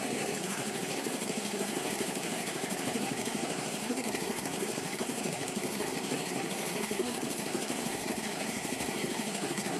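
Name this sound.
engine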